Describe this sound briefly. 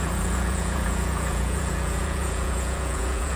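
Mercedes-Benz W211 E-Class engine running steadily just after being started.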